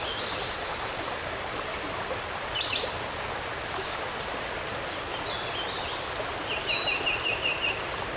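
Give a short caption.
Creek water flowing with a steady rush, while songbirds call.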